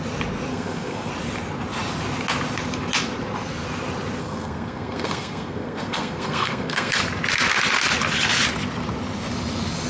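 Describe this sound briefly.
Self-adhesive vinyl sheet and its backing paper being peeled apart and smoothed down by hand.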